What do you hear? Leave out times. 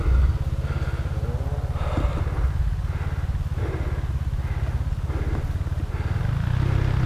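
2006 Yamaha 250 dirt bike engine running at low speed along a trail, a steady low rumble heard from the rider's helmet.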